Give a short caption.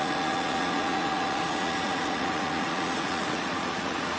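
PVC granulating extruder line running: a steady, loud machine noise from its electric drive motor, extruder and blower, with several steady whining tones that shift a little over time.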